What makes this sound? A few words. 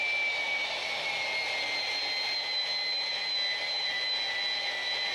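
drill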